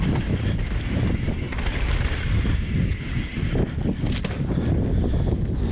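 Mountain bike descending a dirt forest trail at speed: wind buffeting the camera microphone over the rumble of tyres on dirt and the rattle of the bike over roots and bumps, with a sharper knock about four seconds in.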